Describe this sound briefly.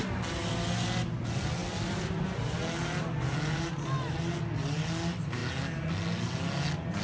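Several 1500cc banger racing cars' engines running and revving together, many pitches rising and falling at once over a loud low drone.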